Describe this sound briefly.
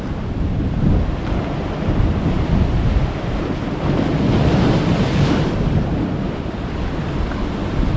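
Sea surf washing and breaking against a rocky shore, with wind noise on the microphone. A few louder wave breaks stand out, spread through the stretch.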